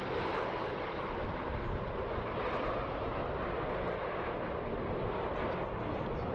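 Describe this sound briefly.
Canadair CT-114 Tutor jet aircraft flying past, their turbojet engines making a loud, steady rush whose tone slowly sweeps lower.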